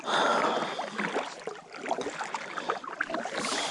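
Kayak paddle strokes through lake water, with water splashing and a few small clicks and knocks.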